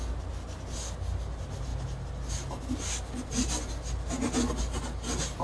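Pencil sketching on paper: faint, scratchy short strokes, coming quicker and closer together from about halfway through.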